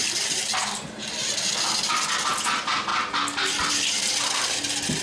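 Toy RC car's small electric motor and gears whirring in uneven spurts as it drives across carpet.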